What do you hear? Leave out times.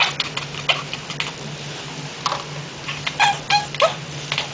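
Domestic cat chattering at pigeons it is watching through a window: irregular rapid clicks and chirps, the excited hunting chatter of a cat that sees prey it cannot reach.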